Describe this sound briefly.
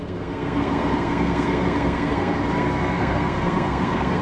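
Bus running along the road, heard from on board: a steady drone from the engine and drivetrain with a constant whine.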